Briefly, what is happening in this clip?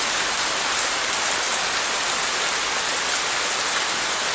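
Steady, soft rain falling.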